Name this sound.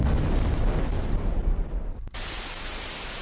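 explosion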